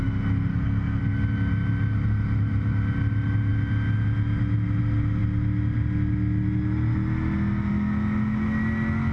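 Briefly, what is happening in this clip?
Stock Car Brasil race car's V8 engine, heard from inside the cockpit, on a fast lap: it revs up and drops sharply at each gearchange, holds a long climbing pull.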